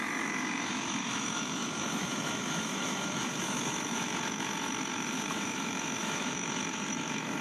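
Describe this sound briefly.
Homemade waste-oil furnace burner running hard: a steady rush of flame and forced air, with a constant whine from the air blower feeding it.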